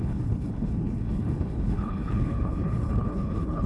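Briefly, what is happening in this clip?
Cabin noise inside a Boeing 737-300 on approach: a steady low rumble of its CFM56 engines and the airflow over the airframe.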